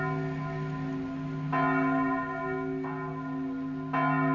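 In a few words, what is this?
church bell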